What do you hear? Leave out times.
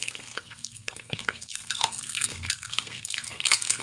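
Close-miked crunching and chewing of crispy honey-glazed fried chicken (Kyochon Honey Combo), bite after bite of the crackling coating.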